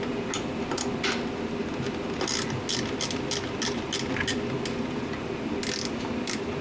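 Small socket ratchet clicking in short irregular runs while loosening screws inside a battery charger's case, over a steady low hum.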